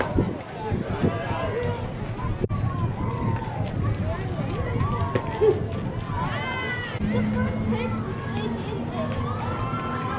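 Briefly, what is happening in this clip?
Young girls' voices calling out and cheering, overlapping and high-pitched.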